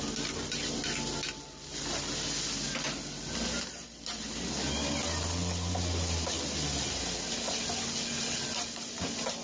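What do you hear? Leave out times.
Onions, garlic and meat sizzling in hot oil in an aluminium wok, with a metal spatula scraping and clinking against the pan as the food is stirred. The sizzle dips briefly a few times.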